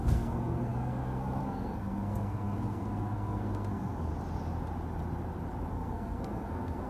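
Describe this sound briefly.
Car driving along a city street, heard from inside the cabin: a steady low engine hum and road rumble.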